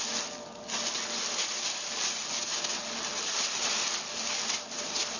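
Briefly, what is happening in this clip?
Thin plastic shopping bag crinkling and rustling almost without a break as a ferret wriggles and burrows about inside it, with a few short pauses.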